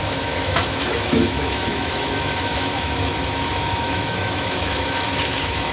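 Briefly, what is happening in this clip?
Bakery rack oven running.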